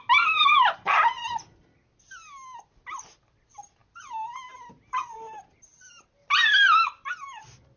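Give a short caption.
A puppy whining and crying: a string of high-pitched whimpers and yelps with short quiet gaps between them, with louder bursts of cries several times.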